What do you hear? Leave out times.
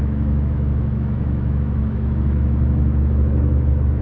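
A steady low engine drone.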